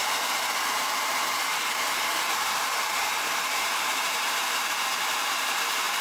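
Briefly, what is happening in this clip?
Hand-held hair dryer blowing steadily, with a steady whine from its motor, drying wet glaze on a painted ceramic piece.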